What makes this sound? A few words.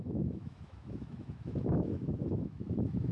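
wind noise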